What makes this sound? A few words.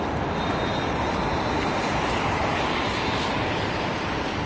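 traffic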